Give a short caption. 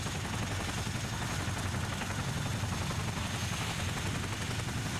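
CH-47 Chinook tandem-rotor helicopter setting down and running on the ground.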